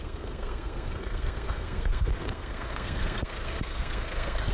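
Mitsubishi L200 pickup's engine running at low revs as the truck rolls slowly down a stone-paved track and passes close by, with a few sharp knocks in the second half.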